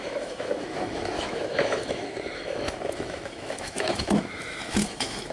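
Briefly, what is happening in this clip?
Handling noise of a camera being carried and set in place.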